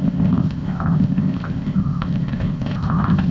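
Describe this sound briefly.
Steady low rumble of wind and road noise on the microphone during a bicycle ride, with scattered light clicks.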